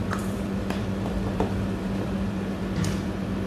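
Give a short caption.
Steady low machine hum, with a few faint light taps.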